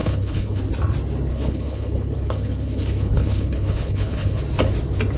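Oiled hands stretching and folding sticky wholegrain bread dough in a glass bowl: soft handling noises and scattered small clicks, one sharper click near the end, over a low steady hum.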